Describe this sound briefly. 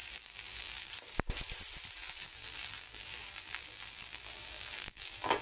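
Sliced onion sizzling as it fries in ghee with cumin and mustard seeds for a dal tadka, stirred in a ceramic-coated pan with a spatula that scrapes the pan now and then.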